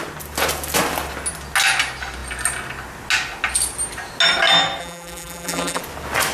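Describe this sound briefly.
Loose steel hand tools clinking and clanking against a steel carrier platform as they are picked up: a string of sharp metallic knocks with a ringing tail.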